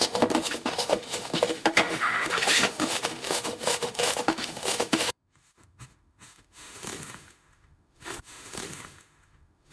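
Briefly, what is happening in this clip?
Hands squeezing, stretching and tearing fluffy cloud slime: dense crackling and popping, with soft tearing as the slime pulls apart.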